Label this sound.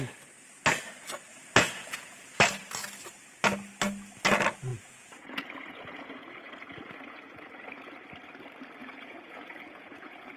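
machete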